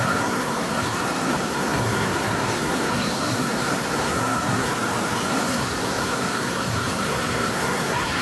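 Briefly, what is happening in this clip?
CNC drilling machine's spindle driving a twist drill through steel plate.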